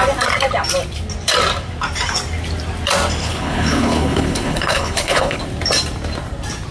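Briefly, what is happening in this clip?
Ceramic bowls and dishes clinking against each other and against stainless steel basins as they are hand-washed in water, with water splashing.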